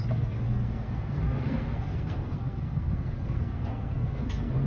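Boat's outboard motor running steadily at low speed, a low hum.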